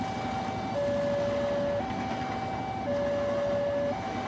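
Railway level-crossing warning alarm sounding a two-tone hi-lo signal, a higher and a lower tone alternating about once a second, over the steady noise of a passenger train passing through the crossing.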